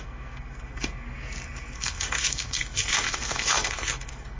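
Foil wrapper of a hockey card pack crinkling and tearing as it is opened. The crackling comes in a cluster of about two seconds, starting about two seconds in.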